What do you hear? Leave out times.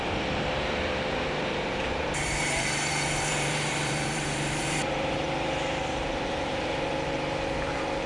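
The launch-pad erector's machinery runs with a steady mechanical hum of several held tones while the Soyuz-FG rocket is raised to vertical. The sound shifts abruptly a few times.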